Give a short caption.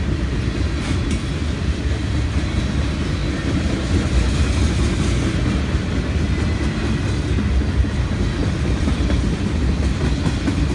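Freight cars of a Union Pacific mixed freight train rolling past close by: a steady low rumble of steel wheels on rail, with clicks as the wheels pass over the rail joints.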